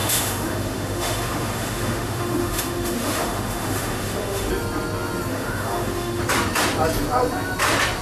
Ruppichteroth, inside supermarket
recorded july 1st, 2008.
project: "hasenbrot - a private sound diary"